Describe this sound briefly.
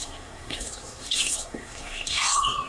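Close-up wet eating sounds of rice and curry being eaten by hand: soft squelches as fingers knead rice into the curry.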